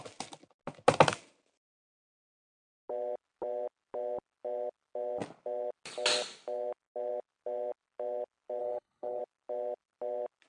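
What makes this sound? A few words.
busy signal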